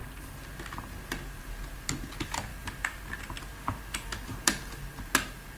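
Typing on a computer keyboard: irregular key clicks, with two louder strikes near the end.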